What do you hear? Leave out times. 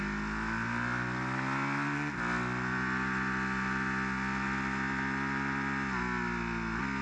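Ducati 1299 Panigale S's Superquadro L-twin engine heard from the rider's seat at track speed, with wind rush. The engine note rises and falls with throttle and gear changes.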